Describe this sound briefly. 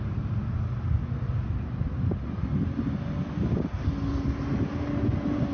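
Road traffic rumbling steadily.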